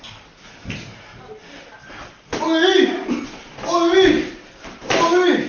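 Three loud shouted vocal calls, each about half a second long and a second and a half apart, like the "oi" calls shouted during Muay Thai sparring. A dull thump comes about a second in.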